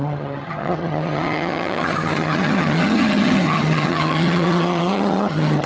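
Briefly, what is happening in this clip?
Race-prepared touring cars driven flat out one after another, engines revving high and dropping at each quick gear change, with tyre squeal as they take the corners.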